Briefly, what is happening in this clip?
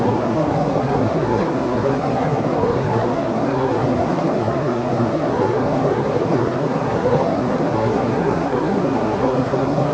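Whitewater rapids rushing, a steady, even low rush of churning water with no breaks.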